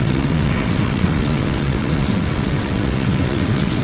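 Outdoor ambience: a steady low rumble with a few faint, brief high bird chirps.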